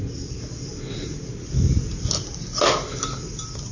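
Spinning fishing reel handled in the hands: quiet rubbing and shifting of the reel body, a few light clicks, and one sharp click about three quarters of the way through.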